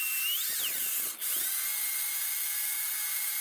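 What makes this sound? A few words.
electric drill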